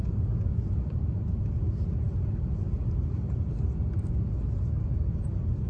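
Steady low rumble of an Airbus A350-900 in flight, heard inside the cabin: its Rolls-Royce Trent XWB engines and the rush of air along the fuselage during the descent.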